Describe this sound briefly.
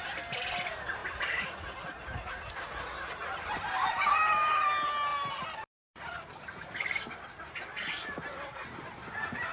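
A flock of penned chickens clucking and cackling without a break.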